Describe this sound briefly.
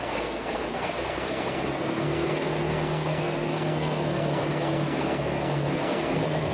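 Motor scooter being ridden at steady speed, its engine hum under a constant rush of wind and road noise.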